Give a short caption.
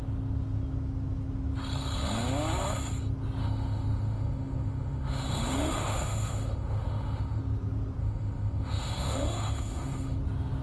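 A woman snoring in her sleep with her mouth open.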